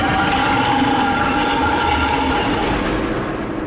Sound effects > Animals
Recorded myself growling, pitched it down. and then added & edited some acoustic bass sample I did in some beepbox mod I forgot the name of, So yeah, I used an online instrument and my voice for this one.